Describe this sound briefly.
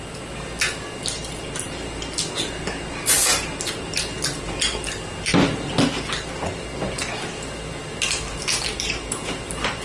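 Close-up eating sounds: wet chewing, lip smacks and finger-licking clicks from someone eating skewered fish balls. Scattered short clicks run throughout.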